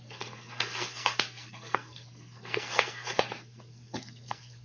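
Clicking and rustling as a box of mechanical pencils and its cardboard packaging are handled, in two clusters of quick small sounds about a second in and about three seconds in, over a steady low hum.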